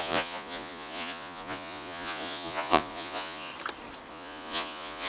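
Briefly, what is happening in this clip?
Handling noise from an old accordion being moved and touched: scattered light clicks and knocks.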